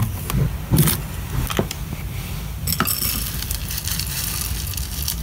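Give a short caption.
Coarse, gritty potting mix being scooped with a plastic scoop into a terracotta pot and pressed down by hand: faint crunching and rustling of the grains.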